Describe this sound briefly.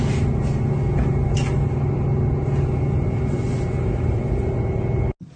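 Steady low machine hum with several held tones.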